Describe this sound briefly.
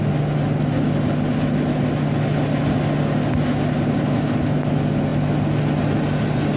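Renfe Civia electric commuter train running through the station: steady wheel and running noise with an electric motor whine gliding slowly in pitch.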